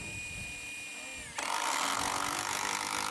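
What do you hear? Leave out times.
Cordless impact driver driving a screw into the framing: a few short blips.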